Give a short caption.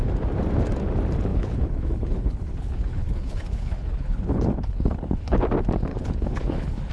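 Wind buffeting a GoPro HERO4 Black's microphone while a Santa Cruz Bronson mountain bike is ridden fast down dirt trail, with steady tyre and trail rumble and the bike clattering over rough ground.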